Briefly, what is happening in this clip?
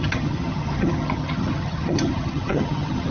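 About ten irregular light clicks and taps over a low steady background.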